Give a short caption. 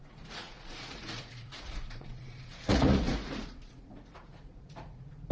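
Hands rummaging at a cardboard box.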